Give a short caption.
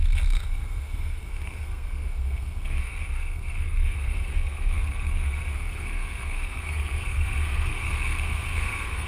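Car driving at road speed, heard through a camera mounted outside the car: a steady low rumble of wind buffeting the microphone along with road and engine noise.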